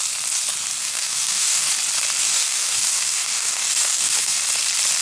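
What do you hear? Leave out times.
Mallard duck breasts searing in olive oil in a cast iron skillet: a steady sizzle with scattered small pops and crackles.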